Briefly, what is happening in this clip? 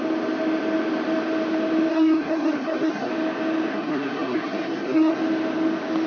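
Jet airliner engines running at a steady pitch: a droning whine over a rushing noise, wavering in loudness without rising or falling.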